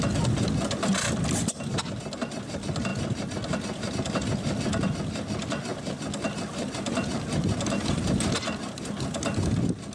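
Antique hopper-cooled stationary gas engine with twin spoked flywheels running steadily, with a continuous low mechanical chugging made of repeated short beats. The sound cuts off suddenly near the end.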